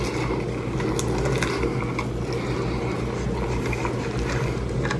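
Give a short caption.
Crunchy hard-shell tacos being bitten and chewed fast.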